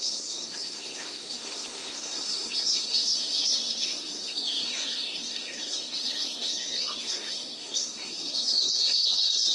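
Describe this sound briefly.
Yellow-eyed babbler nestlings begging at the nest.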